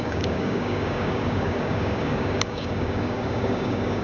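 Steady background hum and noise of a convenience-store checkout. A single sharp click comes a little past halfway, and a short knock near the end.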